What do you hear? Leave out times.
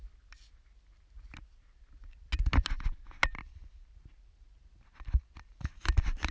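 Footsteps of sneakers on a rocky dirt trail.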